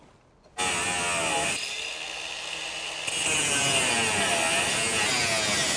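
An angle grinder cuts through the sheet steel of a rusty Citroën 2CV body, starting about half a second in. Its whine wavers in pitch as the disc bites, eases off for a moment around one and a half seconds in, then runs loud again.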